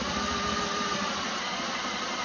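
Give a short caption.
Electric drill running a countersink bit into a wooden board, boring the recess for a screw head. The motor's pitch wavers as the bit cuts.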